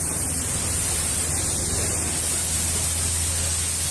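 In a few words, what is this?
pressure washer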